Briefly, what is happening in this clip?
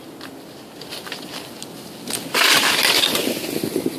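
Snow crunching close to the microphone: scattered faint crackles.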